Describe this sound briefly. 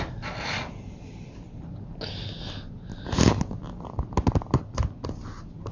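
Small hard plastic action-figure parts being handled.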